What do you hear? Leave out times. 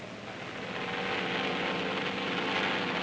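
F4U Corsair fighter's radial piston engine running up to full power for a deck takeoff.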